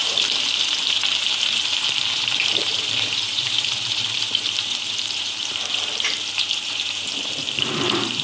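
Chopped onion frying in hot oil in an aluminium kadai: a steady sizzle with scattered small crackles, the onion cooking until it turns light brown.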